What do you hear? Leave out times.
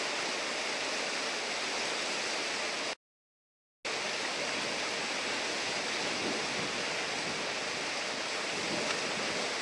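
Whitewater rushing steadily through a river hole, a continuous roar of churning water.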